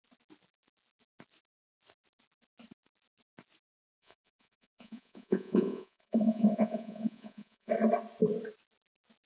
Tündern, Hameln, Germany Underwater Sounds Weser Lakes - UNDERWATER SOUNDS (Lakes at the Wesser)
Sounds underwater at the lake along the Weser river in Hameln, recorded with Underwater camera and microphones for underwater sound recordings. Recording took place in July 2017.